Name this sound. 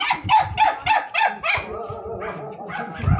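dog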